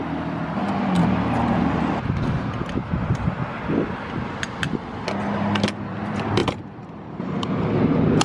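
Car being refuelled at a gas pump: the dispenser hums and fuel rushes through the nozzle into the filler neck, with scattered sharp clicks from handling the pump buttons, nozzle and fuel cap.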